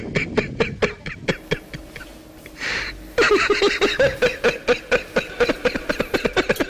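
Rapid cackling laughter made of short staccato 'ha' sounds, about seven a second. It breaks off for a moment about one and a half seconds in, then resumes.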